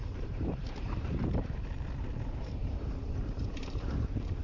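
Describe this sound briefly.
Wind buffeting a helmet-mounted camera's microphone on a fast downhill mountain bike descent, with tyres rolling over a rough dirt and rock trail and frequent knocks and rattles from the bike over bumps.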